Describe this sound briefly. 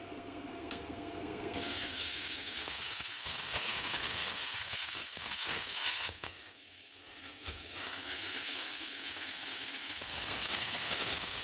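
Hynade PLC-50DP pilot-arc plasma cutter cutting quarter-inch plate.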